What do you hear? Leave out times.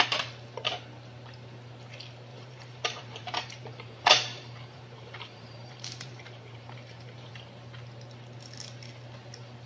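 Cooked mud crab being picked apart by hand and eaten: scattered sharp cracks and clicks of shell, with wet squishing and chewing.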